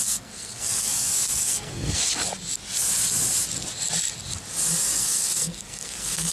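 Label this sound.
spray can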